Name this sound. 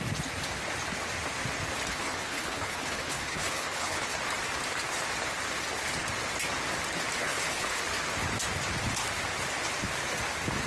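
rain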